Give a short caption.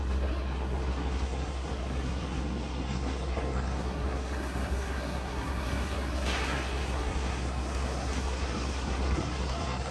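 Steady low rumble of city traffic.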